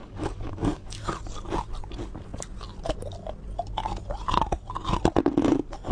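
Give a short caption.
A person biting and chewing pieces of white ice in the mouth.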